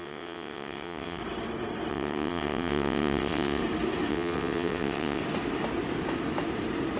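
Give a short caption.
A coupled set of VL10U and VL11.8 electric locomotives running light past at close range.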